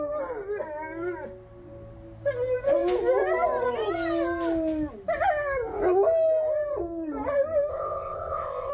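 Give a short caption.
Two shepherd-type wolfdogs howling together in overlapping, wavering howls, set off by a tornado warning siren test, whose steady tone sounds underneath.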